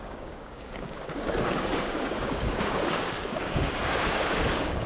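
Sea waves washing and foaming against the rocky shoreline, the surge swelling up about one and a half seconds in and again near the end.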